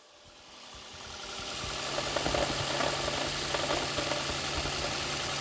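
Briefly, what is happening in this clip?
Toyota Camry Hybrid's four-cylinder petrol engine idling with a knocking in the engine.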